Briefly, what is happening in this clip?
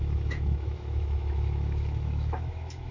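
Kubota mini excavator's diesel engine running, its low rumble swelling and easing several times as the hydraulics work the boom.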